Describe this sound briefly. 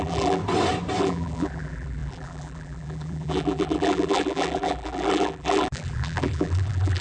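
Pencil scratching in quick repeated strokes on painter's tape over a metal ammo can, in two runs of strokes.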